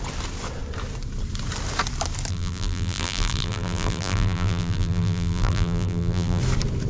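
Footsteps crunching and scraping on rocky, brushy ground, most busily a few seconds in, over a steady low rumble.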